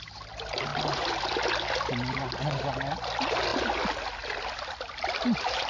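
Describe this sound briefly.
Shallow, muddy, flowing canal water trickling and sloshing around hands and legs working through it.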